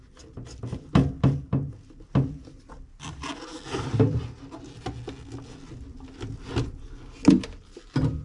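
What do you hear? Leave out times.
Irregular knocks, clunks and rattles of metal furnace parts being handled as a gas furnace's black blower housing is worked loose and lifted out of the cabinet.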